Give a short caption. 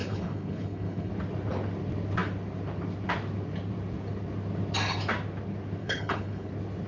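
Indesit IDC8T3 condenser tumble dryer running mid-cycle: a steady motor-and-fan hum with irregular clinks and knocks as the load tumbles in the drum.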